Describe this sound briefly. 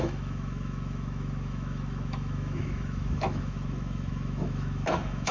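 Hammer blows on the wooden porch framing: a few scattered strikes.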